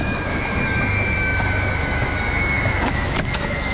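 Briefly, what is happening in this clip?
Military helicopter's turbine engines and rotor running, heard from inside the cockpit as a steady noise with a low drone.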